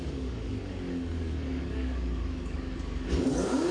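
Kawasaki 400cc four-cylinder motorcycle engine, swapped into a quad bike, idling and then revved once near the end, its pitch rising sharply before starting to fall back.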